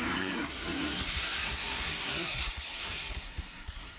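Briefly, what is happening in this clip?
Motocross bike engine revving hard, its pitch climbing and dropping again and again through the gears.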